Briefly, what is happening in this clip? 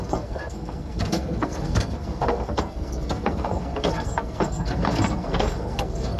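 Toyota FJ40 Land Cruiser crawling over a rocky trail, heard from inside the cab: a steady low engine rumble with frequent knocks and rattles from the body and running gear as it lurches over the rocks.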